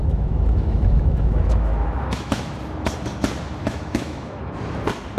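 Punches landing on focus mitts: a string of sharp smacks, about two a second, starting a little over one and a half seconds in. Before them there is a low, steady rumble.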